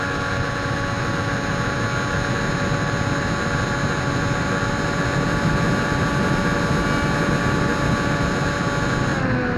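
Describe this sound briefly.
Dynam Hawk Sky RC airplane's electric motor and propeller whining steadily in flight.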